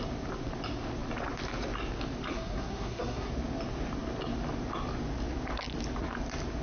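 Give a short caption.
Close-miked chewing of sauced boneless fried chicken: steady wet chewing with scattered small crunches and mouth clicks at irregular moments.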